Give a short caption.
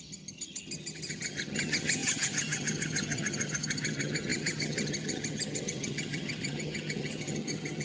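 Woodpecker nestlings begging from inside a tree cavity.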